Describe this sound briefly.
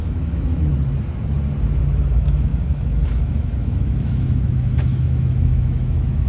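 Air-conditioning condenser unit running: a steady low hum, with a few faint ticks.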